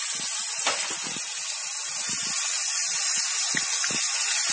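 Garlic paste frying in hot oil in a wok: a steady sizzle with scattered crackles.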